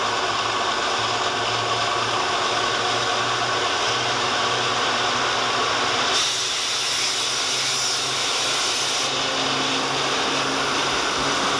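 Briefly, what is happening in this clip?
A pair of Cne diesel-electric locomotives working in multiple, their diesel engines running as they haul flat wagons through a station. A steady hum and hiss.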